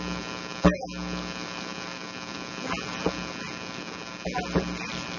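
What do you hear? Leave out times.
Steady electrical mains hum, buzzing with many overtones, broken by a few faint clicks and knocks.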